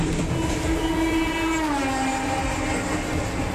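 A train horn sounds for about three seconds, its pitch sliding lower about halfway through. Under it runs the steady rumble of a moving passenger coach, heard from inside its toilet compartment.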